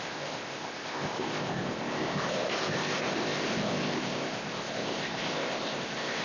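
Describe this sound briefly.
Small waves breaking and washing up a sandy beach.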